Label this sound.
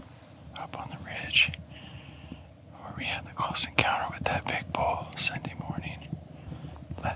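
truck engine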